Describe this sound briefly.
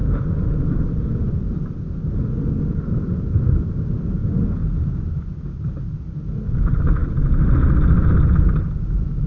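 Vehicle engine running with a steady low rumble, heard from inside the cab.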